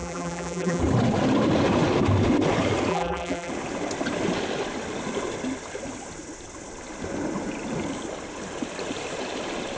Port Charles, Waikato, New Zealand - Port Charles Ocean Rocks, New Zealand
Ocean waves going through rocks close to the coast of Stony Bay. You can also hear the cicadas from the mountain close by.
Recorded with ZoomH4 in stereo.